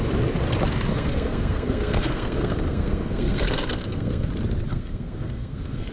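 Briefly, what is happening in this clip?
Mountain bike descending a dirt trail at speed: wind rushing over the camera microphone and tyres rumbling over the ground, with sharp knocks and rattles from the bike over bumps. The noise drops briefly a couple of times.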